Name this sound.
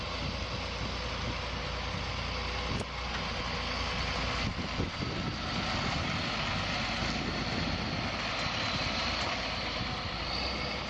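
diesel engine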